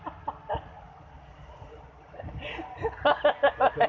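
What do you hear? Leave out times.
Laughter in two short bursts, each a quick run of 'ha-ha' pulses.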